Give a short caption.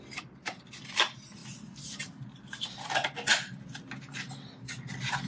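Hard plastic dash-trim parts clicking and knocking together as a piece is pushed into a plastic dash-kit frame.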